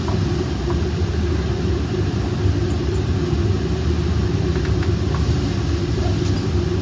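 Steady low rumble of a laboratory fume hood's ventilation running, with a few faint ticks.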